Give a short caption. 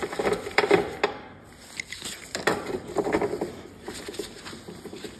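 Light, irregular clicking and rattling of a socket and extension bar turned by hand, threading a spark plug into a Briggs & Stratton twin-cylinder engine's head.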